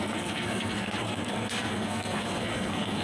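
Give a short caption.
Jackfruit pieces deep-frying in hot mustard oil in a kadhai.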